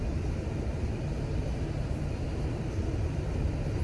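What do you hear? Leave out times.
Steady road and engine rumble inside the cabin of a moving car.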